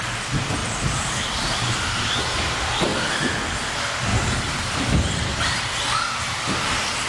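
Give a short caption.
1/10-scale 4WD electric RC buggies racing: high-pitched motor and gear whine rising and falling with the throttle, with several low thumps as buggies land off jumps on the carpet track.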